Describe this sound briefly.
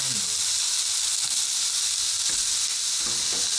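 Saikoro beef cubes sizzling in a smoking-hot cast iron pan.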